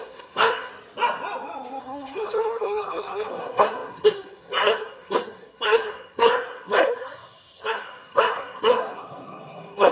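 A dog barking over and over in short sharp barks, roughly one every half second to a second, with a wavering drawn-out stretch about two seconds in.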